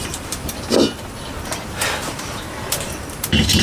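Sharp knocks around a clay wood-fired stove: one loud knock about a second in, then a cluster of heavier knocks near the end as an iron wok is set down on the stove.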